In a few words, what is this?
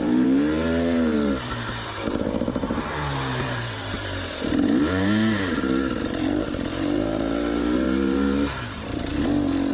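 dirt bike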